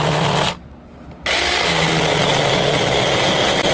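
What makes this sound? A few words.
chainsaw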